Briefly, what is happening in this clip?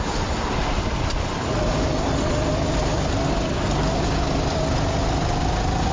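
Kart engine at speed, heard from an onboard camera over a dense rushing noise.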